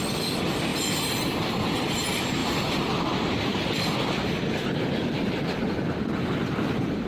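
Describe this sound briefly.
New York City subway trains of R62 cars passing close by in an open cut.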